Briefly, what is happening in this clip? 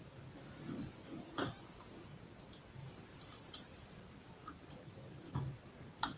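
Irregular small clicks and light knocks of a screwdriver against the screws and plastic body of a plug socket as its wire terminals are tightened.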